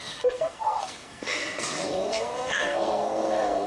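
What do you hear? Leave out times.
A tortoiseshell cat yowling in two long, drawn-out wails.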